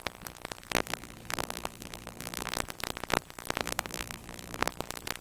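Steady static hiss with a low hum and irregular crackling clicks, the noise of an old home-movie transfer; no sound from the scene itself.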